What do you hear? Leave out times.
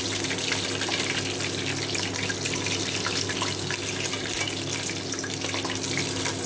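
Chicken frying in hot oil in a stainless steel pot: a steady, dense sizzle full of fine crackles as the oil is spooned over the chicken, over a steady low hum.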